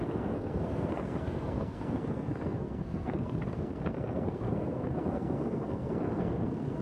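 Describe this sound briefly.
Wind buffeting the microphone on a moving motorbike, a steady rush throughout.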